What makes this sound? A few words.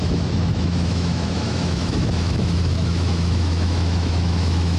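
boat engine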